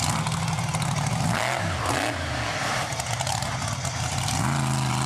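Monster truck engine revving: the pitch drops and climbs back up about two seconds in, then is held at a steady high rev near the end.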